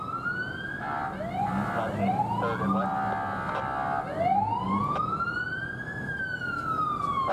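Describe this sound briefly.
Police sirens wailing as units pass, in slow rise-and-fall sweeps.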